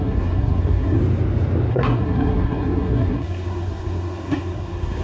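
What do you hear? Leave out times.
A steady low hum of kitchen cooking noise.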